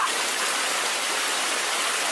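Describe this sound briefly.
Steady rush of a stream.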